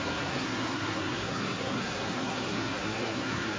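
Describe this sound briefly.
An engine-driven machine running steadily at constant speed: a low hum with a faint, steady high whine above it.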